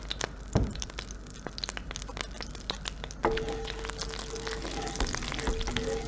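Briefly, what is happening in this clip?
Butter and olive oil sizzling and crackling in a cast iron skillet, a steady patter of small pops.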